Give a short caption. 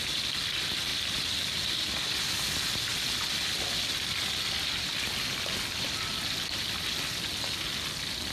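Chopped red chillies deep-frying in hot oil in a wok.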